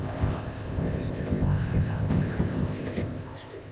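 A motor vehicle passing on the street, its engine and road noise growing louder to a peak about two seconds in, then fading.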